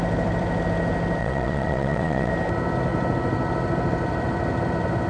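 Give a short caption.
Steady drone of a helicopter's turbine engine and rotors, heard from aboard, with a thin whine over a low rumble.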